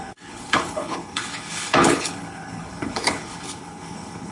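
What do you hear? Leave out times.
Steel kitchen tongs and a roti knocking, tapping and scraping against an iron tawa griddle as the roti is turned and lifted over a gas flame. Several sharp clatters.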